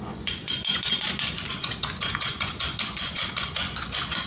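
A raw egg beaten with a metal fork in a ceramic bowl, the tines clicking quickly against the bowl, about seven clicks a second. The beating starts about half a second in and stops near the end.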